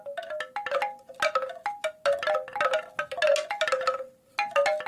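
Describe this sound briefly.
Bamboo wind chimes stirred by the wind: the clappers knock the hollow tubes in quick, irregular clusters, with a few brief pauses. Each knock rings briefly on a few hollow, woody pitches.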